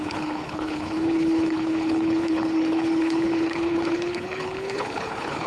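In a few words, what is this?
electric scooter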